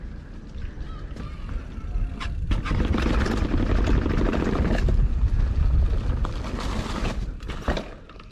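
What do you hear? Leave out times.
Mountain bike riding noise on an action camera.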